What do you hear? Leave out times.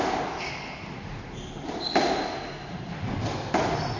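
A squash rally.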